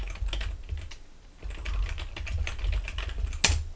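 Typing on a computer keyboard: a quick run of keystrokes entering a short command, with one louder key press near the end.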